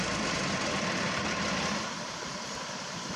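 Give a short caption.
Diesel truck engines running steadily, several trucks in turn.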